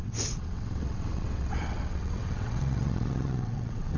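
Indian Challenger's liquid-cooled V-twin on its stock exhaust, running at highway speed and heard from the rider's seat as a steady low drone. The engine note changes about two and a half seconds in, and a short hiss comes about half a second in.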